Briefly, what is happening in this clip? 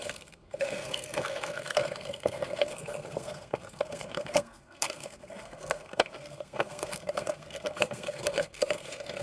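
Electric meat grinder running with a steady motor hum while its auger crushes hard lollipops, a dense crunching and crackling of breaking candy. The sound drops out briefly several times.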